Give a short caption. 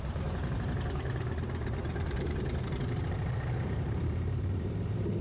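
Harley-Davidson Softail Slim's air-cooled Twin Cam 103 V-twin running steadily at low speed in traffic.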